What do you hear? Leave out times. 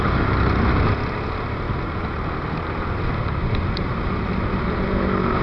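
Motorcycle engine and road and wind noise while riding in slow traffic, muffled by the action camera's waterproof housing.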